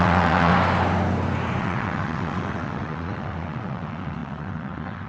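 A passing road vehicle driving away: a low engine hum and tyre noise, loudest at the start and fading steadily over several seconds.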